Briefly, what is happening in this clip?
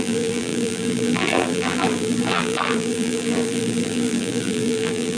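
Pressure cooker on the gas burner hissing steadily as steam escapes past its weighted valve, with a constant tone under the hiss.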